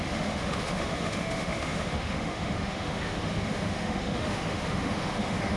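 Fire engine running steadily with a low drone, its engine driving the pump that feeds the hose lines.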